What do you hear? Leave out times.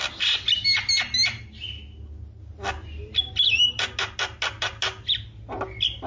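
Javan myna singing vigorously: long phrases of rapid clicking rattles mixed with squeaky whistles and squawks, broken by short pauses.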